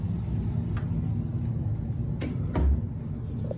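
A closet door swung shut, a light click then a solid thump about two and a half seconds in, over a steady low hum.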